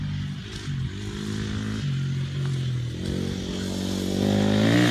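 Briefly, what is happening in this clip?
Off-road motorcycle engine revving up and down repeatedly as it rides a dirt track, its pitch rising and falling over and over.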